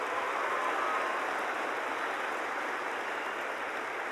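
Large audience applauding and cheering, a steady, even wash of clapping with a few faint shouts mixed in.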